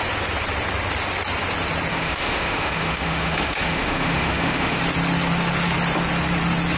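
Light rain falling steadily, with single drops striking banana leaves as sharp, scattered ticks. A low steady hum joins in about one and a half seconds in.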